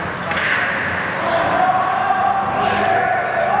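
Ice hockey game play in an indoor rink: a sharp crack of a stick or puck about half a second in, over a steady din of skates and spectators' voices, with one long held shout from about one and a half seconds in.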